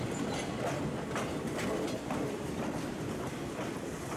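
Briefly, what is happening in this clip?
Toyama Chiho Railway 10030 series electric train (ex-Keihan 3000 series) rolling slowly into the station platform, its wheels clicking over points and rail joints.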